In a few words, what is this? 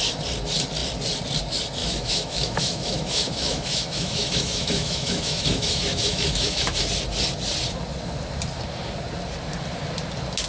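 rasping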